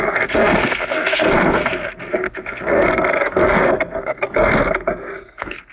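Heavy, rhythmic breathing close to the camera's microphone, about one breath a second, growing weaker near the end.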